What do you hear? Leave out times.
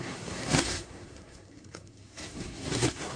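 Rustling and handling noise as a person settles into a car's driver's seat.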